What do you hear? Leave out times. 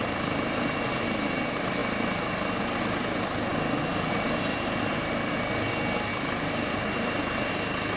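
Eurocopter EC135 helicopter running on the ground with its twin turbines and rotor turning: a steady turbine whine over rotor and engine noise, with no change in pitch or level.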